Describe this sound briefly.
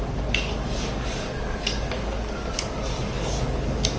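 Fingers squeezing and mixing rice with fish curry on a steel plate: small wet clicks and squishes.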